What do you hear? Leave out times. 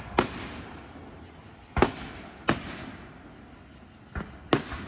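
Aerial firework shells bursting overhead.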